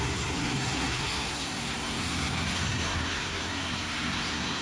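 Light pro stock pulling tractor's diesel engine running hard at high revs, hooked to the weight-transfer sled. It makes a dense, loud roar with a steady engine note underneath that swells in the low end a second or two in.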